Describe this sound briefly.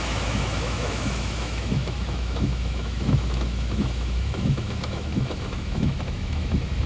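Heavy rain and floodwater heard from inside a car creeping through standing water: a continuous rush of rain and water swishing under the tyres over the car's low rumble.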